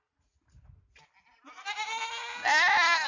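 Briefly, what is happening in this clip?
Boer goats bleating: three long, wavering calls, one after another.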